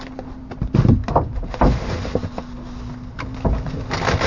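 Hands rummaging through dumpster trash: crinkling plastic bags and packaging and shifting cardboard in short, irregular rustles and knocks, over a faint steady low hum.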